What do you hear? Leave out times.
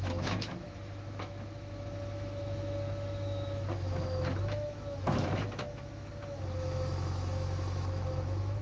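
JCB 3DX backhoe loader's diesel engine running under load with a steady hydraulic whine while the backhoe arm works, the engine hum easing briefly a few times. Several sharp clanks come through it.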